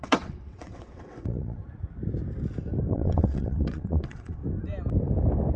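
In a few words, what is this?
skateboard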